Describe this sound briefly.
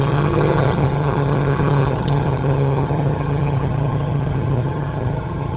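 Yamaha FZ25's 249 cc single-cylinder engine under way at low revs.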